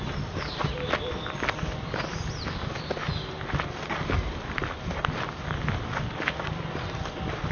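Footsteps crunching on a dirt and gravel path, about two steps a second, over a low rumble, with a few faint high bird chirps.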